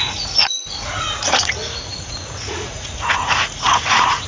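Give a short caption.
Vegetables, eggplant and ridge gourd, being cut by hand with a small knife, the pieces dropped into a steel bowl of water, giving scattered sharp clicks and knocks. Birds chirp in the background.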